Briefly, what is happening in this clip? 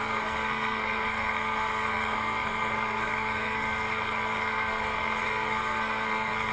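Ultralight trike's engine running at a steady cruise in flight, an unchanging drone, with wind buffeting the wing-mounted microphone.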